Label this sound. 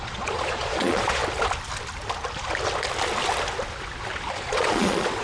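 water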